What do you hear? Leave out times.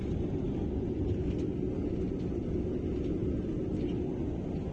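Turboprop airliner's engines and propellers running loud, heard from inside the cabin, with the landing gear wheels rumbling on the runway during the landing roll.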